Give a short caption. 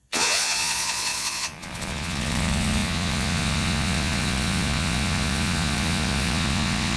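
Generac Guardian 8 kW standby generator's air-cooled engine starting.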